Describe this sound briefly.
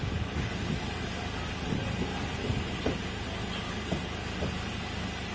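An engine idling steadily, a low even hum.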